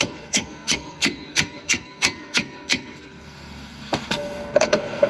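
A run of sharp taps, evenly spaced at about three a second for some three seconds, then four more scattered taps near the end.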